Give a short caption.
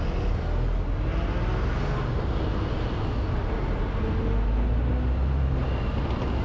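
Car driving in city traffic: a steady rumble of engine and tyre noise, with the sound of passing traffic.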